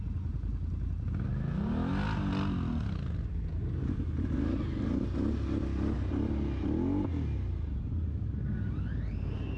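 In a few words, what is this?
ATV engine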